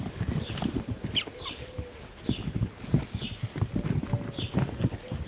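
Peruvian hairless puppies scampering and tussling on wooden and woven mats: a quick, irregular pattering and knocking of paws, with a few short high squeaks.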